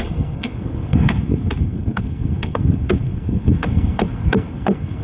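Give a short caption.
Hatchet chopping at a wooden stick against a log.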